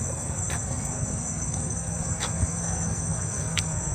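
Steady high-pitched chorus of insects trilling in prairie grass, a continuous even drone, with a low rumble underneath and three faint short ticks.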